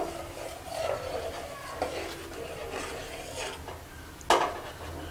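Steel spoon stirring milky vermicelli kheer in a stainless-steel pot, scraping faintly against the pot, with one sharp metal clink near the end.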